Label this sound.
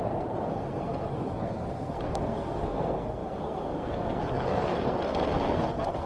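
wind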